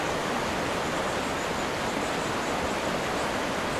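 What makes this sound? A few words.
rushing water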